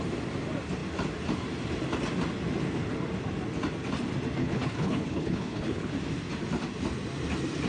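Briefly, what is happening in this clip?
A diesel-hauled passenger train passing close by on the adjacent track.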